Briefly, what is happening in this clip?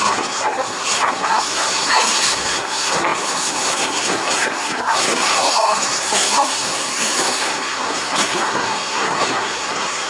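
Diesel railcar running along the line, heard from its open-air deck: steady wheel and wind noise with scattered clicks from the rails.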